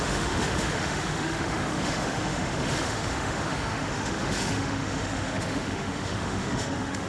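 Steady engine hum and tyre road noise heard inside a moving car's cabin.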